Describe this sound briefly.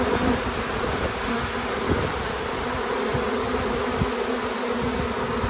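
A swarm of honeybees buzzing steadily, thousands of bees flying around and crowding onto a hive as the swarm moves in through its entrance.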